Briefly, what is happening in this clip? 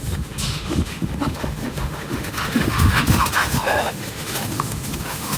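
Two North American Mastiff puppies play-wrestling on grass.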